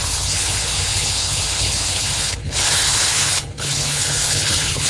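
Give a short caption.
Cordless drill running a 1/8-inch bit into an aluminium tube clamped in a vise, drilling a pilot hole. The motor whine is steady.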